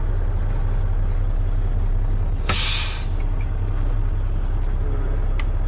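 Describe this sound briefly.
Mack sander truck's diesel engine running steadily.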